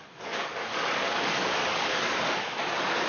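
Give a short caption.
Blue plastic tarp being shaken open and spread on a floor, rustling and crinkling.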